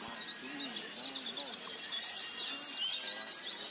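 Many white-eyes (pleci) singing at once, as at a songbird contest: a dense, unbroken chorus of fast, high, twittering chirps and trills overlapping one another.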